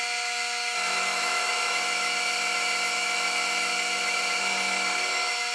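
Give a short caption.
Milling machine spindle starting up and running with a steady whine of several tones while a 7/16-inch carbide end mill cuts along the side of a metal key blank.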